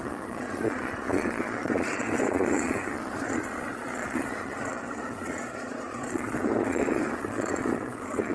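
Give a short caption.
Wind buffeting a moving microphone: a steady rushing noise with irregular louder gusts, over road and vehicle noise.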